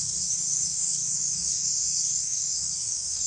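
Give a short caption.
Steady, high-pitched drone of forest insects, unbroken and even in level, over a faint low hum.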